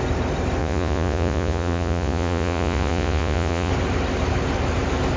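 Mercedes W126's M117 V8 engine idling steadily, running to build pressure back up in the rear self-levelling hydraulic system after new accumulators were fitted.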